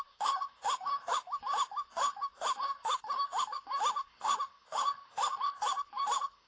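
White-breasted waterhen (ruak-ruak) calling: a rapid, unbroken string of harsh honking notes, about three or four a second.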